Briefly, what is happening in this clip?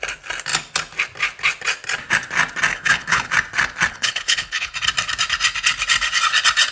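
Wire brush scrubbed rapidly back and forth over the rusty tin-plate hull of a toy boat, scouring off rust in quick rhythmic strokes.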